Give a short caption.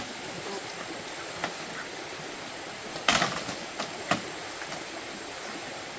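A few knocks and clacks of bamboo poles as a bamboo fence section is set in place.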